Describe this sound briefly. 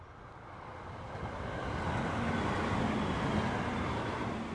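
A JR West 521 series four-car electric train approaches and passes at speed.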